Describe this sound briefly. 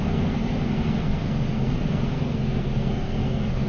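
Interior sound of a MAN NG313 articulated bus on the move: its MAN D2866 six-cylinder diesel (310 hp) and ZF 5HP592 five-speed automatic gearbox running as a steady drone heard from the passenger cabin, with the engine note shifting slightly in pitch now and then.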